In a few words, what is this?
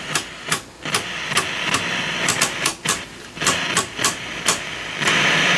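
TV tuner knob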